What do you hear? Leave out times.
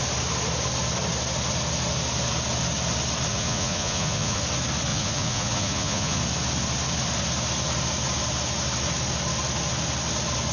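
Vishwakala thresher running steadily while threshing grain, a loud continuous mechanical drone with a low hum under a strong hiss, as the threshed grain streams out of its outlet chute.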